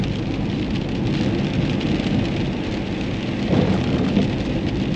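Steady road and tyre noise with engine hum inside the cabin of a moving car, briefly louder a little under four seconds in.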